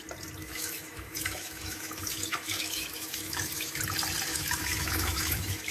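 Kitchen tap running into a stainless steel sink, the stream splashing over a gutted fish and the hands cleaning it, with small splashes and wet clicks as the hands work in the water.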